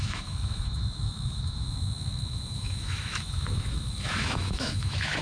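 Footsteps and rustling through dry grass and loose garden soil, with a few light knocks and louder rustling near the end. A thin, steady high-pitched tone runs underneath.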